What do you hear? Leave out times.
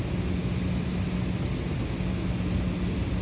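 Jet airliner's engines heard inside the cabin while the aircraft moves on the ground.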